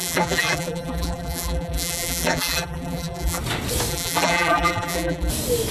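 A large kitchen knife shaving the rind off a whole cantaloupe in strips, with a sharp tap about every two seconds as each stroke ends, four in all, and a short scraping rasp of the blade after two of them.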